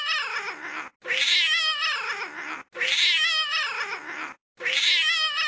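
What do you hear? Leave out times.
Cat meows and caterwauling, several falling calls in a row.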